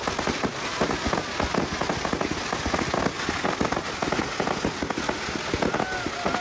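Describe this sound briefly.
Aerial fireworks going off in a dense, continuous run of sharp crackling pops, with louder, deeper bangs scattered through it.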